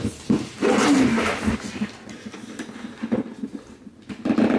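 A dog rummaging nose-first in a cardboard gift box: rustling and scraping of cardboard and packaging with a few light knocks, in two main bouts, after a brief dropout at the start.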